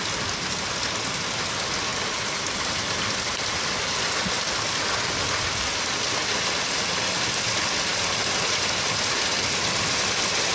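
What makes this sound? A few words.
rain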